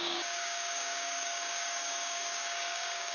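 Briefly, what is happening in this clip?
Table saw running and cutting a wood panel, heard faintly as a steady hiss with a thin whine.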